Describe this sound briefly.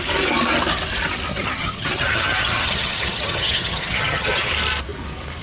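Steady sizzle of chicken pieces deep-frying in hot oil in a wok.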